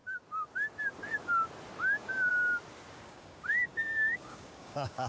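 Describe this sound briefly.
A person whistling a slow, wandering tune of short notes, some sliding up or down, with a pause before two last notes. A steady wash of surf lies underneath.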